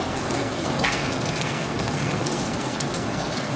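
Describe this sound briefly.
Hailstorm pattering down: hail and rain striking the ground and plant leaves, a steady hiss dotted with many small sharp ticks.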